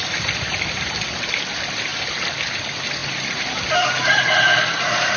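Steady trickle of running water. About four seconds in, a voice comes in over it for a second or two.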